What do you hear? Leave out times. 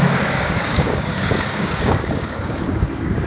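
A pack of racing karts with Briggs & Stratton World Formula four-stroke engines running past at speed.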